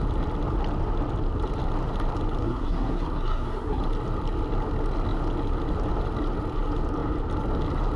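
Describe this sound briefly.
Steady rumble of wind buffeting and tyre noise on a camera microphone mounted on a moving bicycle, loud and unbroken.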